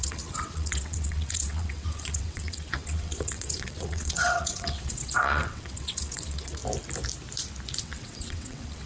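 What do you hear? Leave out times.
Several kittens eating from bowls: faint, quick smacking and licking clicks.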